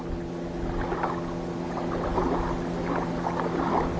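Steady low hum of a distant motor, holding a few constant tones, with irregular splashy water sounds over it.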